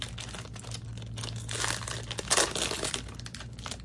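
Foil trading-card pack wrapper crinkling and tearing as it is opened by hand, in irregular rustles that grow louder about one and a half seconds in, with a sharp crackle near the end.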